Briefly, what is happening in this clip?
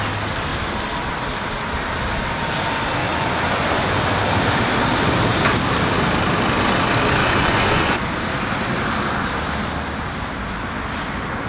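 Road traffic at a roundabout: an articulated bulk tanker lorry's diesel engine pulling round, with cars and vans passing and steady tyre noise.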